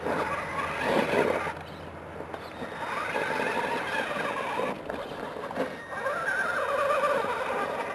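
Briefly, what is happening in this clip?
Traxxas E-Maxx electric RC monster truck's twin motors and geartrain whining in bursts, the pitch rising and falling with the throttle as it crawls up rock, its tires scrabbling on the stone.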